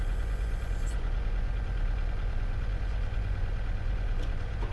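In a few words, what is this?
tractor engine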